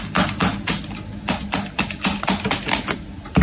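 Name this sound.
finger taps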